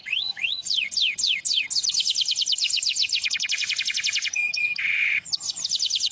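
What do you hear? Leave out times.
Domestic canary singing.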